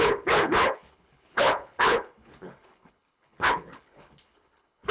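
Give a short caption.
Akita dog barking at a vacuum cleaner: about eight loud, sharp barks, some in quick pairs.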